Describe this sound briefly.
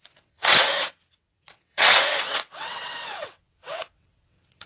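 Cordless impact driver running in several short bursts on the bolts of a Copeland semi-hermetic compressor's end cover.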